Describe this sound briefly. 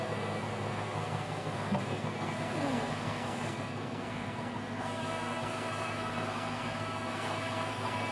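Kubota L3301 HST tractor's three-cylinder diesel engine running steadily as it works the front loader against a large log.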